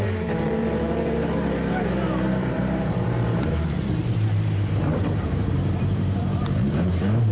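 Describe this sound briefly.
Two small race cars, one a Fiat Uno, launching side by side in a drag race. Their engines rev hard, rising in pitch and dropping back at each of several gear changes.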